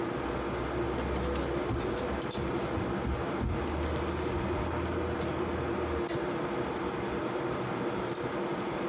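A few light clicks and taps of a utensil against a pan as pancit noodles are mixed, spread out over a steady low hum.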